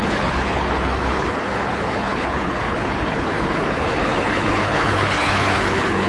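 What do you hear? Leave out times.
Steady engine noise with low droning tones, swelling and easing a couple of times.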